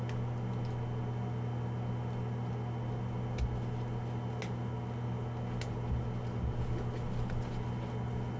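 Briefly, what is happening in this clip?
Steady low electrical hum, with scattered small clicks and a few soft knocks as handheld radios and cables are handled in a hard plastic case.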